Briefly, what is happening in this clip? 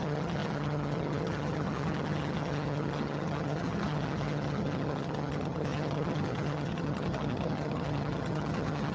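Engine of a rail vehicle running steadily at an even pace as it travels along the track, with a constant drone and the rush of its movement over the rails.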